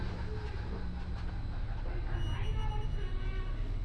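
Steady low hum of a corridor's background noise. From a little past halfway, a faint ringing tone made of several pitches sounds for about a second and a half.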